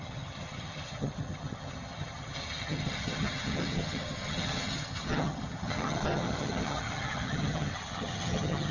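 Dodge Caravan minivan driving across a slushy lot, its engine and tyres getting louder as it comes closer. Two sharp thumps about a second apart, just past the middle.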